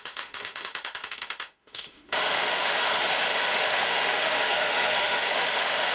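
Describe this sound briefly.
Metal parts and tools clinking and knocking as a steel block is set up in a vise.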